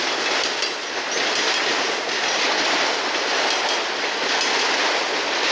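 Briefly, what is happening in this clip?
Freight train of autorack cars rolling past close by: a steady rush of steel wheels on rail, with regular clicks as the wheels cross the rail joints.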